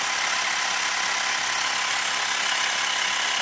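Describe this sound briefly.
Xiaomi portable electric air pump running steadily with a constant whine, driving a Wilesco toy steam engine on about 6 psi of compressed air.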